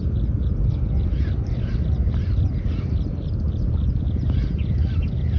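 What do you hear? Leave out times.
Open-air pond-side ambience: a steady low rumble of wind on the microphone under a high, pulsing insect trill and scattered short bird chirps.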